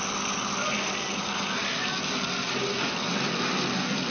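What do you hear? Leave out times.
Small battery-powered vibrating micro robot bug toy buzzing steadily as it skitters across a hardwood floor.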